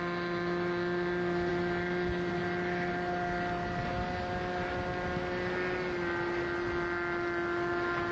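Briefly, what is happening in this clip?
Radio-controlled model Cherokee 140 airplane's engine droning in flight, faint and steady.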